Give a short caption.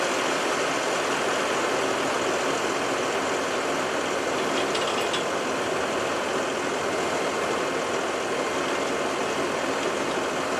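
Tractor engine running steadily as it drives a three-point-hitch post hole auger through the PTO, boring into the soil, with a faint steady high whine.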